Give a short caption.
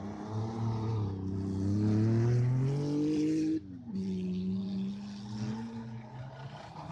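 Autocross race cars' engines at full effort on a dirt track.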